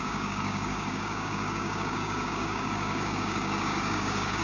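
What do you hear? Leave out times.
Farm tractor's diesel engine running steadily while pulling a tillage implement over ploughed soil, growing louder as it draws near.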